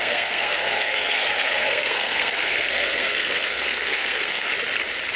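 Large audience applauding steadily, easing off slightly near the end.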